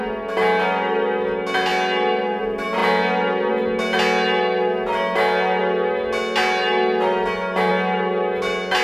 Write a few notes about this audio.
La Hulpe bells, ringed manually with ropes. It's a very good ensemble of bells, kept in a good state by a passionnate : Thibaut Boudart. Thanks to him welcoming us in the bell tower.